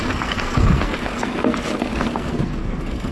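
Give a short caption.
Mountain bike rolling over a rough dirt and rock trail.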